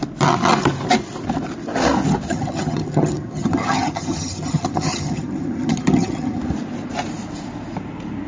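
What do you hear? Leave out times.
Cardboard box being cut open and handled: a utility knife slicing along the taped seam.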